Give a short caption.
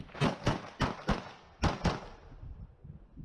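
Glock 34 9 mm pistol firing in rapid succession.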